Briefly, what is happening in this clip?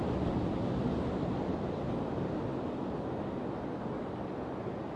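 Ocean surf washing onto a sandy beach.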